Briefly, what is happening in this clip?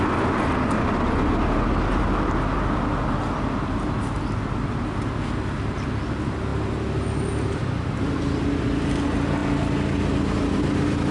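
Motor vehicle engines running, as road traffic.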